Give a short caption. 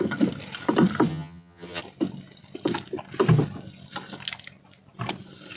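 Wet gill net being hauled by hand over the bow of a wooden fishing boat.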